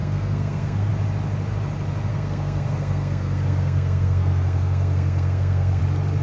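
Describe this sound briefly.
Motorhome driving slowly on a dirt road, heard from inside the cabin.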